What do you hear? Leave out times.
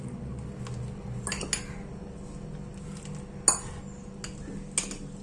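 A metal fork mashing bananas in a ceramic bowl, clinking sharply and irregularly against the bowl. Later, a spoon stirs a watery mashed-banana mixture in a steel pan, with a steady scraping, sloshing sound.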